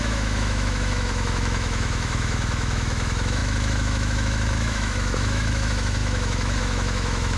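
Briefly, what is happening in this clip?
BMW R1200GSA's boxer-twin engine running at low revs as the bike climbs a loose gravel track, with stones clattering under the tyres.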